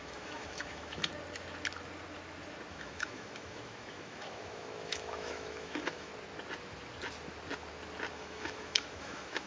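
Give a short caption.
A person eating steamed fish by hand: irregular small clicks and crunches of chewing, over a steady outdoor background hiss.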